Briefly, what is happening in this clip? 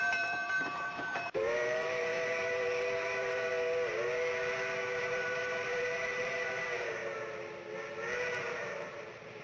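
Steam locomotive working.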